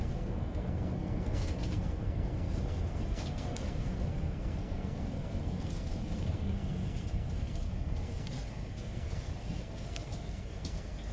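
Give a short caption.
Cabin noise inside a GAZelle Next minibus on the move: a steady low engine drone and road rumble.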